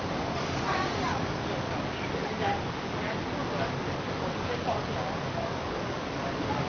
Shifen Waterfall, Pingxi District, New Taipei City - waterfall
waterfall, tourist
Zoom H2n MS+ XY
New Taipei City, Taiwan